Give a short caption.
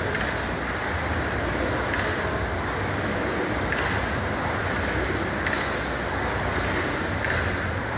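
Air rowing machine's fan flywheel whirring in a steady whoosh under hard rowing.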